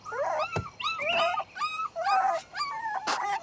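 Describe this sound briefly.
A litter of young puppies whimpering and yelping, many short rising-and-falling cries in quick succession, with a few sharp knocks among them.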